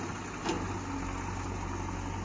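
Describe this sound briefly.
Diesel engines of a JCB 3DX backhoe loader and a Mahindra tractor running steadily.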